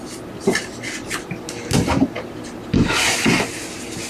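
Trading cards and their packaging being handled at a desk: scattered soft taps and rustles, with a longer rustle about three seconds in.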